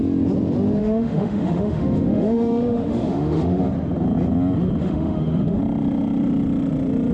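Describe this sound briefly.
Motocross bike engine, heard from on the bike, revving up and dropping back again and again as it accelerates and shifts through the gears.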